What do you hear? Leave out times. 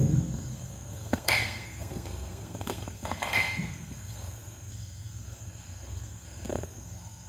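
Kittens play-fighting on a tile floor, scuffling and rustling in a loose plastic mesh, with scattered thumps and scrapes of paws.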